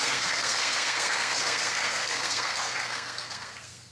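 Audience applauding, fading away over the last second or so.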